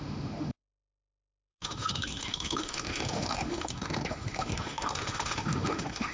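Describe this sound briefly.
Raw eggs and sugar being beaten by hand in a glass bowl: the utensil clicks and scrapes rapidly against the glass while the liquid mixture sloshes.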